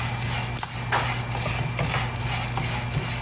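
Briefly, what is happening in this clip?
Wooden spatula stirring pumpkin seeds as they toast in a frying pan: the dry seeds rattle and slide while the spatula scrapes and clicks against the pan, in irregular strokes over a steady low hum.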